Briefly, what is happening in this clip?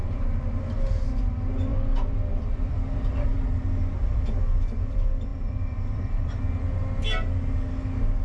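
Cat 335 excavator's diesel engine and hydraulics running steadily under working load, heard from inside the cab.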